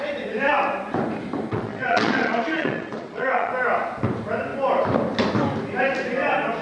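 Indistinct voices of players and onlookers echoing in a gymnasium, with a basketball thudding on the court floor several times at irregular intervals.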